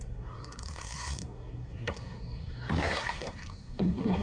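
Hooked largemouth bass splashing at the surface beside a canoe as it is fought in. Two short bursts of splashing come about two and a half seconds in and again a second later, after a quiet stretch with a few faint clicks.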